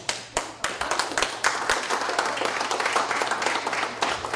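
Audience clapping: a few separate claps at first, then many hands joining in steady applause from about a second in.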